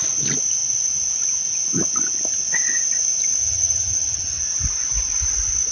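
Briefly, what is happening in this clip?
Steady high-pitched buzzing of insects in dry bush, with a few faint soft knocks and water sounds scattered through it.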